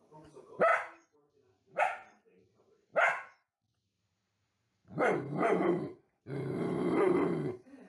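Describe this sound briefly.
Miniature poodle barking at a postman: a string of short, sharp, high-pitched barks, about nine in all, with longer, lower stretches of sound between them. The barks are high in tone because the dog is small and can't do the deeper tones.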